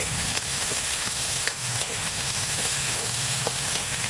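Chopped onions sizzling in hot mustard oil in an iron kadhai, stirred with a metal ladle that taps and scrapes against the pan now and then.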